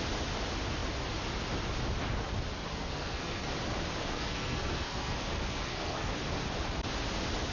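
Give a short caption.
Waterfall and whitewater rushing, a steady deep noise without a break.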